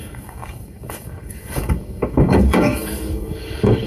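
Hood of a 1998 Chevy C3500 being unlatched and swung open. Some handling rattle comes after a quiet first half, then a sharp metal click is the loudest moment, and another click follows near the end.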